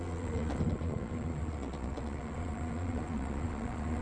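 Caterpillar 12H motor grader's diesel engine running steadily under load in third gear with the blade full of material, heard from inside the cab, with a few brief knocks and rattles about a second in.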